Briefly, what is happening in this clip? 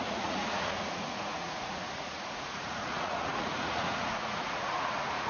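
Motorway traffic noise.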